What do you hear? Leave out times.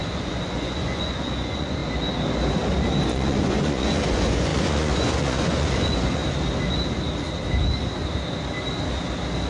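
A vehicle passing.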